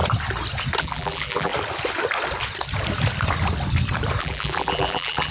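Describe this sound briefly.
Footsteps splashing and sloshing through shallow, ankle-deep floodwater, in an uneven walking rhythm.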